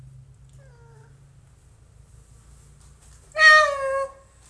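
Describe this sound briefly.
A cat meowing: a few faint calls.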